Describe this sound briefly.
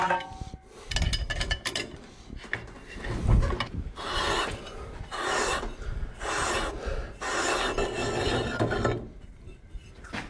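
Hand tools working a steel part clamped in a bench vise: irregular scraping and rubbing of metal on metal with clinks and knocks.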